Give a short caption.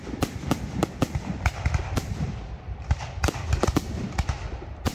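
Fireworks display.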